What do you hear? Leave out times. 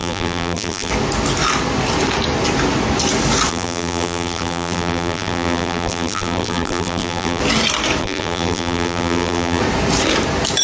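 Hard clear ice cubes being bitten and chewed.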